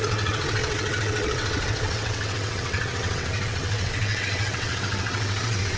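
An engine idling steadily, a low hum with a fast even pulse.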